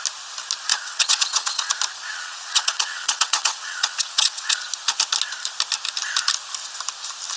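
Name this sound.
tapping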